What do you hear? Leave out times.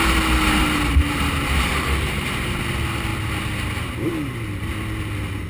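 Motorcycle riding at speed, heard from the bike itself: a steady rush of wind noise over the engine.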